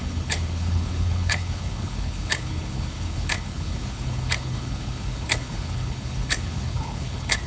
Sound effects > Objects / House appliances
Sound of a vintage, mid-century modern Elgin starburst wall clock ticking.